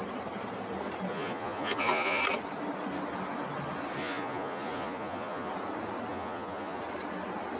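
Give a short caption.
Crickets chirping in a steady, high, fast-pulsing trill.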